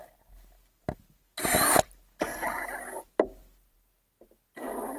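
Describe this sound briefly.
Water sloshing against an underwater action camera's waterproof housing.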